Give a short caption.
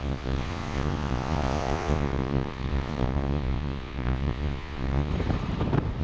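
Wind buffeting the microphone of a camera on a moving recumbent trike, over a steady rumble of tyre and road noise.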